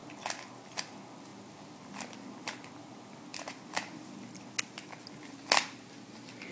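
Plastic Rubik's Cube layers being twisted by hand: irregular sharp clicks, about nine of them, with one louder click a little before five and a half seconds in.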